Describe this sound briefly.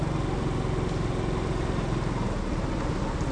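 Steady vehicle engine and road noise from a vehicle being driven, running at an even pace without revving or stops.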